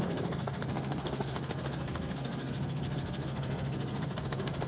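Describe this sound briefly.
Helicopter running steadily overhead: a loud, even drone of rotor and engine with a constant low hum.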